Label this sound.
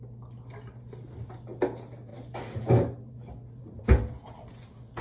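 toothbrush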